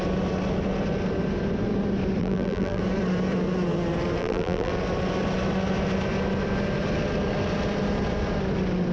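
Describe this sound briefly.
Raket 120 two-stroke kart engine running hard at high revs. Its pitch climbs and drops several times as the kart speeds up and slows.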